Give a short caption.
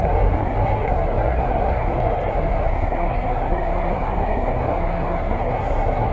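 Volvo Super Olympian double-decker bus heard from inside on the move: the diesel engine and drivetrain run under a steady road and tyre rumble.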